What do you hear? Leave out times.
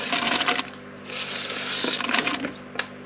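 Shredded cabbage being swept by hand off a bamboo cutting board into a metal cauldron: rustling and scraping in several pushes, with a few sharp knocks. A steady low hum runs underneath.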